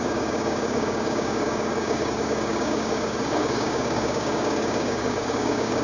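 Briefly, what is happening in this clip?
LG F12B8MD1 front-loading washing machine spinning its drum, a steady, even whir of drum and direct-drive motor with no knocks or changes in pitch.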